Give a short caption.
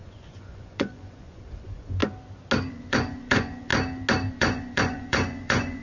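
A hammer strikes a hand impact driver against a Phillips-head brake-disc retaining screw, knocking the screw loose without rounding its head. Each blow is a sharp metallic clank with a short ring. There are two separate blows first.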